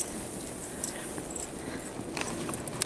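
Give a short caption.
Metal tags and clip on a Siberian husky's collar jingling in quick, irregular clinks as the dog bounds through deep snow.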